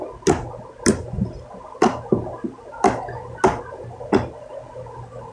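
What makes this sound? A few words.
slime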